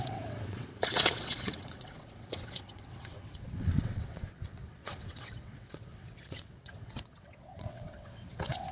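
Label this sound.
water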